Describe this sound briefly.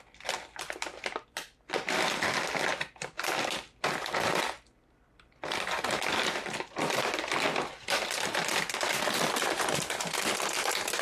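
Metallised plastic chip bags of Orion Sun corn chips crinkling loudly as they are handled and torn open, in irregular stretches with a couple of short pauses.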